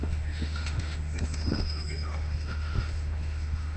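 Footsteps on stone paving, a run of short ticks, with a few short bird calls and a brief high trill about halfway through, over a low steady hum.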